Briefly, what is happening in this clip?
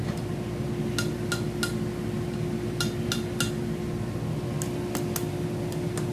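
Blacksmith's hammer tapping a hot scroll of round mild steel against the anvil face to shape it. The strikes are light and spaced irregularly, some with a short metallic ring.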